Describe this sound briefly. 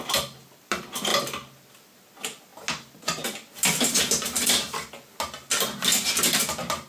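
A bird moving about inside a ceiling exhaust vent, scratching and tapping against the housing in irregular runs of rapid clicks with short pauses between.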